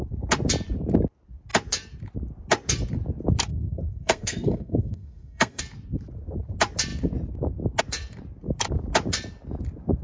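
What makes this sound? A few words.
air rifle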